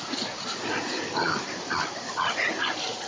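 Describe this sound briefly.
Dogs at play making a string of faint, short whimpering sounds at irregular intervals, with no barking.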